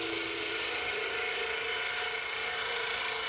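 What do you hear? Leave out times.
A turning tool cutting a spinning tzalam hardwood blank on a wood lathe, turning it down to round: a steady scraping hiss of shavings coming off.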